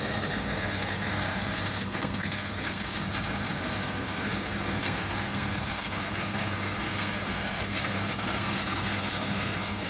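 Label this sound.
welding arc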